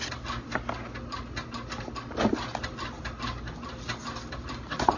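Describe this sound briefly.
Tarot cards being shuffled by hand: a soft, quick run of light papery clicks.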